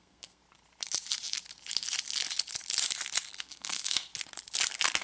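A 1991 Topps Stadium Club baseball card pack being opened by hand, its wrapper crinkling and tearing from about half a second in.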